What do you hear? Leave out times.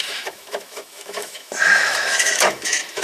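New brake line being handled and pushed into its metal brackets and clips: scattered clicks, taps and scraping rattles of metal line against clips and underbody, with a quieter stretch late on before a last brief rattle.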